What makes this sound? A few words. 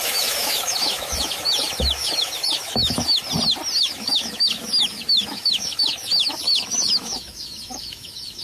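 chick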